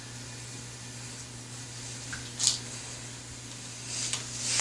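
Steady low background hum, with a few short soft rustling noises, one about two and a half seconds in and a cluster near the end.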